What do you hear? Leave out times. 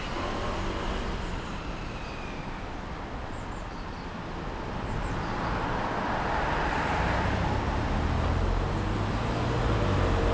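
Car driving in city traffic.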